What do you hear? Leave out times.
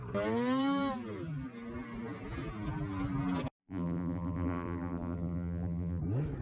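Snowmobile engine being ridden hard, revving up and down over and over, its pitch rising and falling with the throttle.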